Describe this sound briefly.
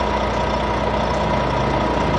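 Semi-truck tractor unit's diesel engine idling steadily.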